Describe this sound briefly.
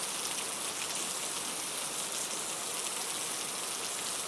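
Heavy rain falling steadily: a dense, even hiss of drops, strongest in the high range and without letup.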